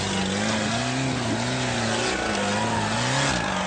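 Toyota Hilux competition 4x4's engine revving up and down repeatedly under heavy load on a rocky hill climb, with its mud tyres spinning and throwing dirt.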